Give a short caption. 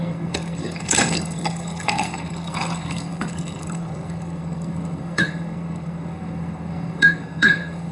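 Glass on glass.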